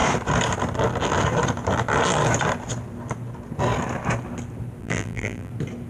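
Thin plastic blind-bag packaging crinkling and tearing as it is pulled open by hand: a dense run of crackles for about three seconds, then a few scattered faint rustles and clicks.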